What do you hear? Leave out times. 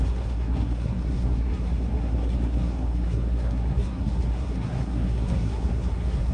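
Vehicle engine and road noise heard from inside the cabin of a moving vehicle on a wet road: a steady low drone.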